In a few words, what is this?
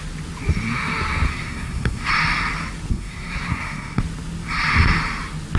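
breathing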